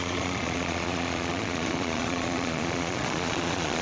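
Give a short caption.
Swaraj 744 XT tractor's three-cylinder diesel engine running steadily under load, driving a threshing machine through its PTO, with the thresher running alongside as a continuous mechanical din.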